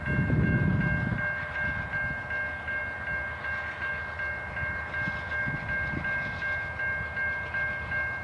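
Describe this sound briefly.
CN diesel freight train approaching from a distance with a low steady rumble.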